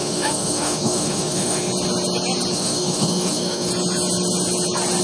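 A steady hum under a constant high-pitched hiss.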